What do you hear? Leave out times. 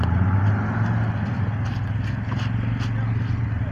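4x4 SUV engine running steadily at low revs while the vehicle crawls through mud, with scattered light clicks over it.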